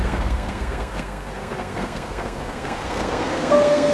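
A deep, wind-like rumble that eases off after the start and swells a little again near the end, where a steady tone comes in.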